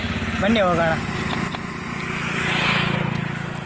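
A motor vehicle's engine running, with a hiss that swells to a peak about three seconds in and then fades, as it passes by.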